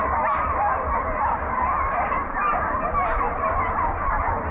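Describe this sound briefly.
A pack of hunting hounds baying in the distance while running a deer: many overlapping voices in a continuous chorus.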